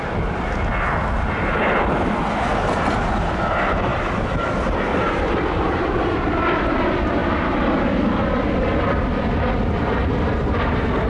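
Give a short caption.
Twin turbofan engines of a Boeing 737 climbing out after takeoff: a steady jet rumble with an engine whine that falls in pitch as the plane passes, with wind buffeting the microphone.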